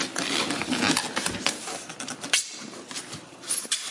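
Plastic packaging crinkling and rustling as it is handled and pulled off a boxed computer case, a dense run of crackles that thins out after about two and a half seconds, with a few more sharp crackles later.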